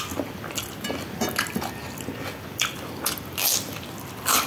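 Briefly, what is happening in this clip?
Close-miked eating: chewing of rice and vegetables eaten by hand.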